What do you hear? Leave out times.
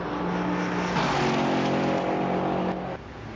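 A race car's engine at high revs on the straight.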